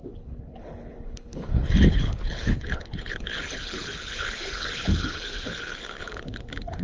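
Wind buffeting the microphone and water lapping against a small boat's hull, with irregular low thumps and a steady hiss from about one and a half seconds in until near the end.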